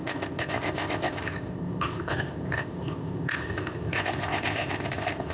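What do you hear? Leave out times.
Mushrooms being sliced on a handheld plastic mandoline slicer, pushed across the blade with a food holder: irregular clicks and scrapes, some strokes coming in quick clusters.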